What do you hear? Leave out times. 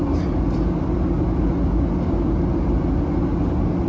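Steady cabin drone inside a Boeing 737-900 during its descent: engine and airflow noise heard from a window seat, an even rushing noise over a low hum that does not change.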